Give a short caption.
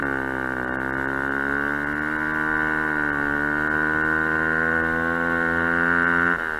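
Kuba Black Cat dirt bike engine pulling under throttle in snow.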